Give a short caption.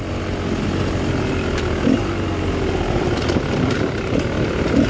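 2018 GasGas 250XC two-stroke dirt bike engine being ridden hard. Its pitch rises and falls again and again with throttle blips and revs.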